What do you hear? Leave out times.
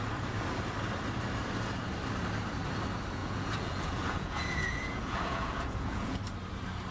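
Triumph TR7 race car's engine heard from on board, running at high speed.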